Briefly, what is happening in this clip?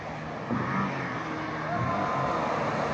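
Waves breaking and washing up a sandy beach, with wind buffeting the microphone.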